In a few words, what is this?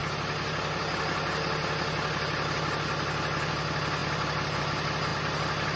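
diesel engine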